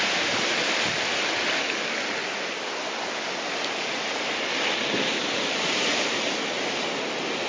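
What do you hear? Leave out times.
Sea surf breaking and washing on a pebble beach, a steady rushing, with occasional gusts of wind buffeting the microphone.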